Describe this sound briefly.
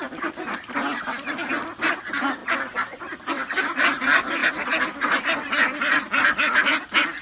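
A large flock of forty-day-old domestic ducks quacking continuously, many calls overlapping into a dense chorus with a few brief lulls.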